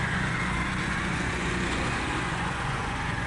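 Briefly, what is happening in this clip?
A small vehicle engine running steadily, with wind and road noise while riding along a street.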